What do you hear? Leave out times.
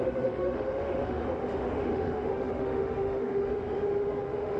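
Soviet-built Wagonmash series 81 metro train (81-572.2/81-573.2 cars) running between stations, heard from inside the car: a steady rumble of wheels on rails under a motor whine.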